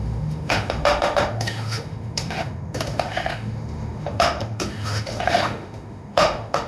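Slotted steel spoon stirring thick grated-carrot halwa in a pan, mixing in sugar. The spoon clinks and scrapes against the pan in irregular clusters of sharp knocks.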